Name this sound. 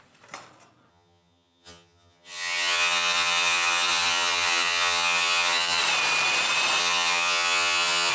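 electric drill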